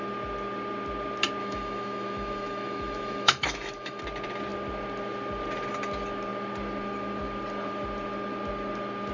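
Steady machine hum with a low throb about twice a second from the powered-on Glowforge Pro laser cutter. There is a light click about a second in, then a sharper click with a short ring about three seconds in, as the orange clip inside the machine is pushed down and pops up.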